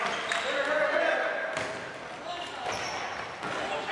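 Dodgeballs bouncing and thudding on a wooden gym floor, a few sharp strikes, with players calling out, echoing in a large sports hall.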